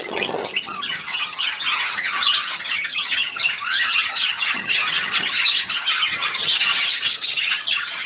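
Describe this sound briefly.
A flock of budgerigars chattering: a dense, continuous mix of chirps and sharp clicks, with a few short rising whistles.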